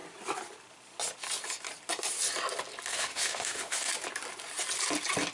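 Paper packaging being handled: a folded cardstock snack box and its contents rustling and crinkling for several seconds, with a couple of dull knocks near the end.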